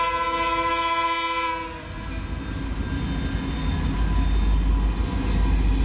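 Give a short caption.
Freight train's diesel locomotive horn sounding the grade-crossing signal as the train approaches.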